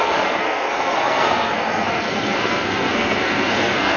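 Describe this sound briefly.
Freight train of hopper wagons rolling past, a steady rumble of wheels on rail.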